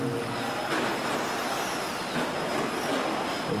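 Radio-controlled off-road cars racing on a dirt track: a dense mix of motor whine and tyre noise, with a few sharp knocks.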